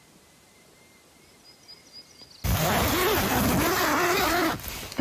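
An owl calling loudly from close overhead: a run of wavering, pitch-bending hoots that begins abruptly about two and a half seconds in, after near quiet.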